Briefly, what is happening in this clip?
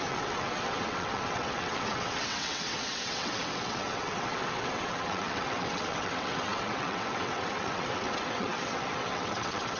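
Concrete mixer pump machine running steadily.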